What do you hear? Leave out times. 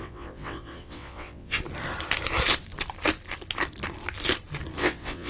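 Crisp lettuce leaves and greens crunching as they are chewed close to the microphone, in irregular bursts of crackly bites and wet chewing that come thickest a few times.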